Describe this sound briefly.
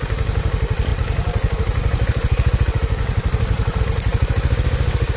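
Trials motorcycle engine running steadily at low revs while the bike picks its way slowly over rough ground, with short throttle blips. A few sharp clicks and knocks come through.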